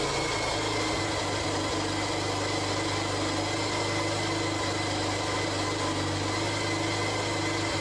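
Motorcycle engine idling steadily close under the microphone, a constant low hum with a thin high whine above it.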